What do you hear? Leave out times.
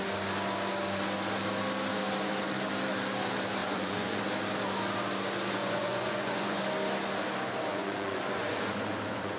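Steady rushing roar of the Rain Vortex, a large indoor waterfall, with a low hum of sustained tones underneath.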